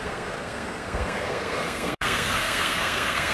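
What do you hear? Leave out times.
Sea waves surging and churning through a narrow rock gully by a sea cave: a steady rushing wash of surf, with wind buffeting the microphone now and then.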